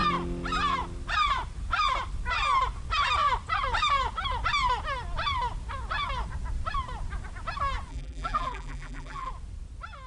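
Gulls calling in a long run of short, downward-sliding cries, about three a second, that fade away near the end.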